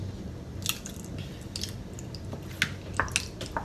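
Plastic squeeze bottle of ketchup being squeezed, giving several short wet squirts and sputters spread over a few seconds.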